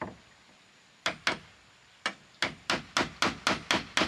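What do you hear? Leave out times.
Hammer driving nails into wood. A few single blows come first.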